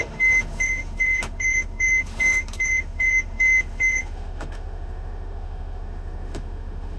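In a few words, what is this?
diesel engine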